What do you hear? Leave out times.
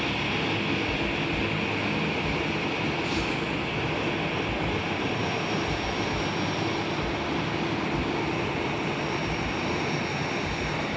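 Steady engine and airflow noise of an Airbus A320 airliner heard from inside the cabin, with a low rumble underneath.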